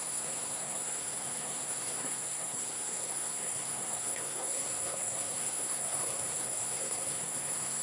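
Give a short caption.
Steady insect chorus: two even, high shrill tones held over a faint hiss, with no clear train noise.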